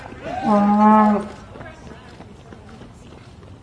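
A spectator's loud, held cheering shout, about a second long, starting about half a second in.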